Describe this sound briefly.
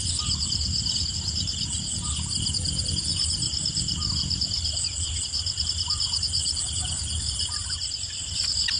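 A steady chorus of insects, crickets among them, trilling with a fast pulse, over a low rumble that swells and fades.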